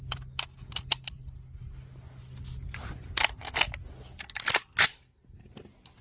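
Sharp metallic clicks and clacks of an AR-style rifle being handled after its upper was swapped for a 7.62x39 one: a quick run of light clicks, then a louder cluster of clacks about three to four and a half seconds in.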